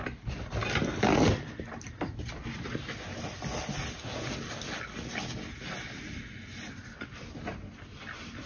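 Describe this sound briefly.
A man blowing his nose into a paper napkin: a few short, loud nasal bursts.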